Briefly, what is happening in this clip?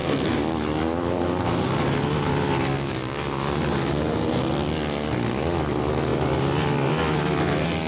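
Several racing quads' engines running on a dirt oval, their pitch rising and falling over each other as the machines rev through the turns and pass, without a break.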